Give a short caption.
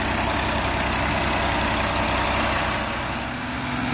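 Farm tractor diesel engines, a Massey Ferguson 385 among them, running steadily under load while hauling a loaded sugarcane trolley.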